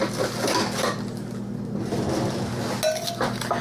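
Metal spoon clinking against a glass bowl while stirring sugared sliced strawberries: a few scattered clinks at first, then a quick run of them near the end with a brief ring from the glass.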